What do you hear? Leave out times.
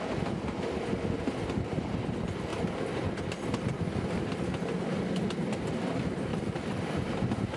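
Passenger train carriages running along the track, heard from aboard: a steady rumble of wheels on rails with irregular clicks as the wheels pass over rail joints.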